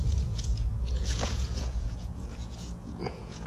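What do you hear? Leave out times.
Crinkling rustles and light clicks of food packets and cooking kit being handled, in two busier spells, over a steady low hum.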